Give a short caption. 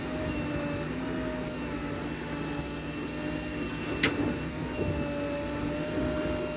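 JCB backhoe loader's diesel engine running steadily as the backhoe arm digs wet clay, with a steady high whine over the engine note.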